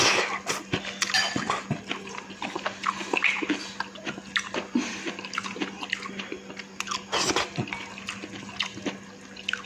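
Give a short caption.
Close-up eating sounds: chewing fried flat rice noodles, with scattered light clicks of wooden chopsticks against a ceramic bowl. A steady low hum runs underneath.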